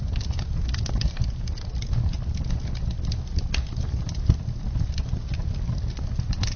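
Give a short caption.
Wood logs burning in a fireplace.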